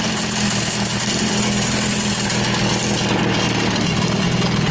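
Suzuki 15 hp oil-injected two-stroke outboard motor idling steadily with its leg in a water barrel. About three seconds in, its sound turns duller as the engine cowling is fitted over it.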